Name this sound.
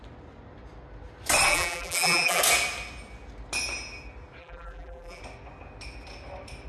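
metal clank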